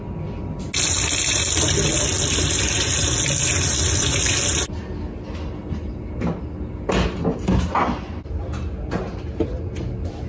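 Kitchen faucet running at full flow for about four seconds, starting and stopping abruptly. Then come a few sharp knocks as a frying pan is handled on a glass-top electric stove.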